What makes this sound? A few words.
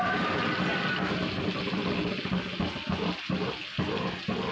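animal call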